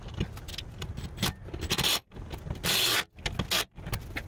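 Ratchet with an Allen bit driving the bolts of an air-spring bracket into the truck frame: a few short rasping bursts of ratcheting, the longest about three seconds in, among small clicks of metal.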